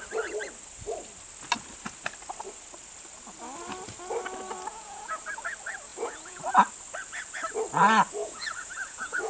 Zákoutí, Blatno, Czechia - Bílina soundscape
the Bilina creek next to the farmhouse with geese, chicks, cars and cows and a dog and electromagnetic pollution.
Ústecký kraj, Severozápad, Česko, 4 August 2019, 12:26